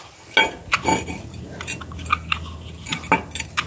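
Hands working at a brake caliper: a sharp click about half a second in, then scattered lighter clicks and taps of parts being handled.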